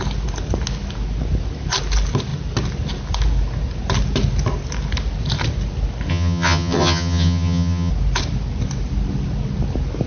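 Blue slime studded with foam beads being squeezed, pinched and stretched by hand, giving scattered small crackles and pops. The two sharpest pops come about two seconds in and about seven seconds in.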